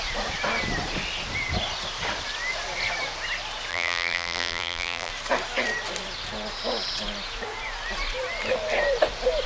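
Small birds twittering, many short chirps one after another, with a few lower, shorter calls from other animals near the end.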